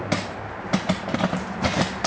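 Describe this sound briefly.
Footsteps knocking irregularly on a wooden floor, about seven or eight thuds, over a steady low electrical hum.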